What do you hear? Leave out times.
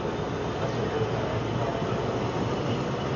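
Thai local train's passenger coaches rolling past at the platform, the running noise of wheels on rail growing steadily louder.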